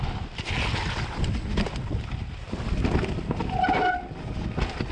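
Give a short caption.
Mountain bike descending a rough dirt trail at speed: wind rushing over the microphone, tyres rumbling on the dirt, and frequent rattling knocks from the bike over bumps.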